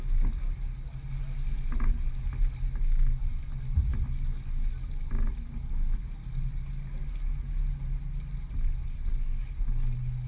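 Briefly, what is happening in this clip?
Low, steady rumble aboard a sailboat underway.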